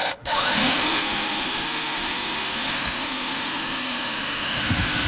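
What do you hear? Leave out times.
Cordless drill boring a pocket hole into plywood with a stepped bit through a Kreg pocket-hole jig. A few clicks come first.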